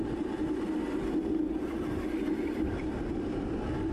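Electric Crazy Cart riding along at speed: a steady hum from its motor and wheels, with gusty wind noise on the microphone.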